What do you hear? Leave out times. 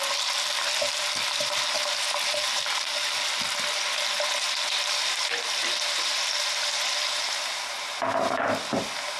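Lard melting quietly in a cast-iron pot, with a couple of taps of a wooden spatula.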